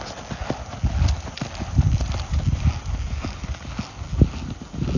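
Hoofbeats of a horse loping on arena sand: dull, low thuds repeating in an uneven rolling rhythm.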